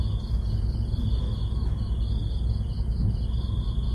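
Insects chirping in high, repeated trills, each under a second long and about a second apart, over a low steady hum.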